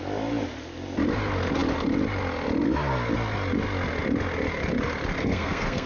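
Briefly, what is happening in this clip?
Hard enduro dirt bike engine revving up and down again and again as the throttle is worked over rough ground, with some clatter and scraping.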